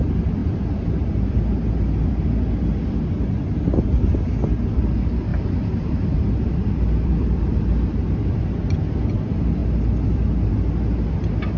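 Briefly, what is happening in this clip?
Steady low rumble of background noise, with a few faint clicks from a screwdriver working on the motor's metal terminal box and cover.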